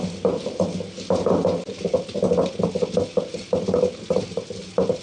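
Heavy stone pestle (rubbu gunda) pounding and grinding in a stone mortar, crushing green chillies to a paste: a quick, uneven run of dull stone-on-stone knocks, about three or four a second.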